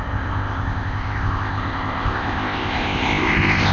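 Road traffic noise: a steady rush with a low rumble that grows gradually louder toward the end.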